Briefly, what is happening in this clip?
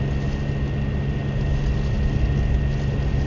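Steady hum of a car driving on a snow-covered road, heard from inside the cabin: engine drone and tyre noise.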